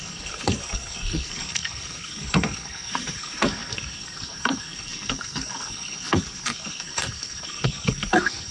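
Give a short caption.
Scattered knocks and light water splashes from a small fishing boat and tackle.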